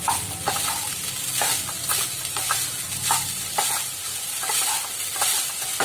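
Wooden spatula stirring and scraping fried rice around a non-stick pan, with frequent short knocks of the spatula on the pan over a steady sizzle from the hot pan.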